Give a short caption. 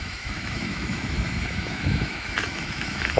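Wind rumbling on the microphone.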